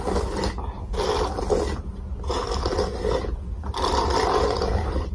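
A paddle hairbrush dragged down through long hair with mega hair (hair extensions), about four slow strokes, each a scratchy rasp. The noise comes from the brush passing over the extensions attached near the top, which makes it sound as if the hair is being torn apart.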